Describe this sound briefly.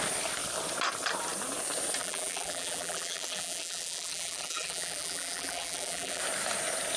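Onions, capsicum and green chillies sizzling steadily in hot oil and sauce in a metal wok.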